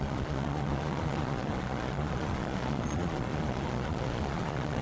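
Large Caterpillar crawler bulldozer's diesel engine running under load as it pushes a pile of dirt, a steady loud drone with track and machinery noise.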